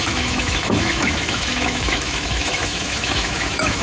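Gray snapper frying in hot oil in a steel pot, a steady sizzle, with a few sharp clicks of metal tongs against the pot.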